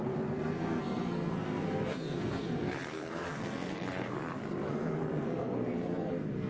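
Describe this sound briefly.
Pit bike engines revving as the bikes ride a dirt track, the pitch rising and falling over and over with throttle and gear changes, more than one bike at once.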